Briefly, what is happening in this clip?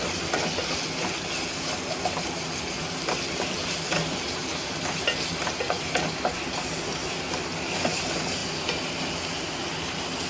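Ridge gourd and egg stir-fry sizzling in oil in a pan, the gourd's water cooked off, while a wooden spatula stirs it with scattered scrapes and taps against the pan.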